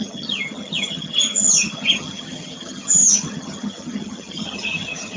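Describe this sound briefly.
Garden birds chirping: many short, high chirps and whistles.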